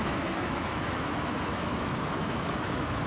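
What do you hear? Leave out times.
Street traffic.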